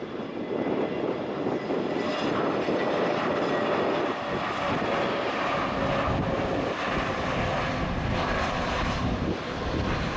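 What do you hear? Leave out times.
Twin-engine jet airliner's engines as it comes in to land.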